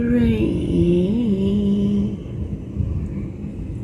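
A voice singing a few long, drawn-out notes that step down in pitch with a brief wobble, stopping a little over two seconds in; a steady low rumble runs underneath.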